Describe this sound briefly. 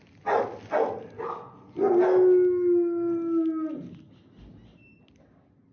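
A dog barks a few short times.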